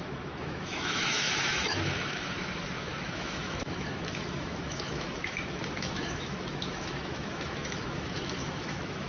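Flour-and-egg-coated tilapia fillets sizzling as they go into hot oil in a stainless steel frying pan. A loud burst of sizzling comes about half a second in, then it settles to a steady sizzle with scattered pops.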